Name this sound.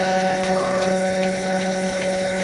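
vacuum pump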